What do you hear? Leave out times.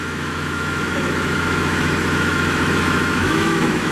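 Three-cylinder diesel engine of a Moffett M8 55.3 truck-mounted forklift running while the hydraulic reach mast moves in and out, with a steady whine over the engine.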